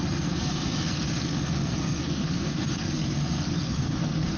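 Steady hum and whoosh of the Brisk It 580 pellet grill's fan running, with a constant hiss over it.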